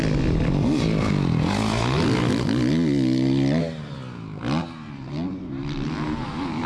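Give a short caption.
Four-stroke motocross bike engines revving hard, their pitch repeatedly climbing and dropping as the riders rev, shift and back off.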